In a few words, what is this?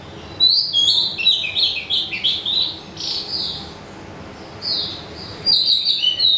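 songbird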